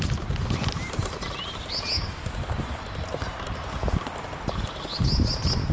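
Irregular low rumbling and knocking from a handheld camera being carried along outdoors, with a small bird chirping briefly about one and a half seconds in and again, in a quick run of notes, near the end.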